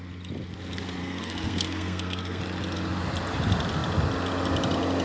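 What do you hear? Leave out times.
Riding a bicycle: tyre rolling noise and wind on the microphone over a steady low hum.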